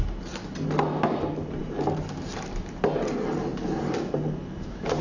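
Acrylic panels and metal rods of an LED photo light box knocking and clicking against each other and the tabletop as the frame is fitted together: a run of sharp knocks, the loudest about a second in and about three seconds in.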